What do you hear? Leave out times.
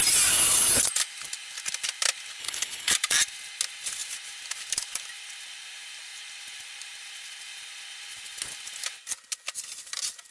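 Work sounds of plywood and tools being handled on a chest freezer lid: scattered clicks and knocks.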